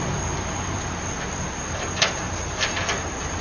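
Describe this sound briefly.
A steady high-pitched insect drone runs throughout. Over it come a few light clicks.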